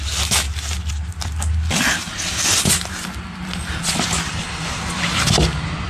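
Vinyl LP sleeves being flipped through and pulled from a cardboard box: soft rustling of sleeves and shrink-wrap with several sharp clicks and knocks as records tap against each other, over a low steady hum.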